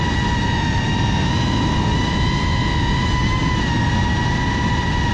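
GEPRC CineLog35 FPV cinewhoop drone in flight, its motors and ducted propellers giving a steady high whine over a rush of air. The pitch wavers a little, sagging slightly near the end before climbing again.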